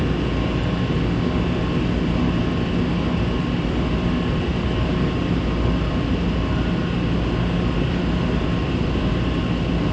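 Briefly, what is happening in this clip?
SEPTA Market-Frankford Line subway train standing at a platform with its doors open, its onboard equipment humming steadily: a low drone with a few faint steady tones above it.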